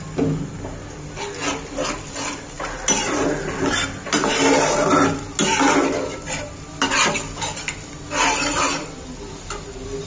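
Steel spatula stirring and scraping thin, watery curry gravy in a non-stick kadai, with irregular strokes and a few sharp clinks of metal on the pan. The water has just been stirred into the fried yogurt-and-spice masala.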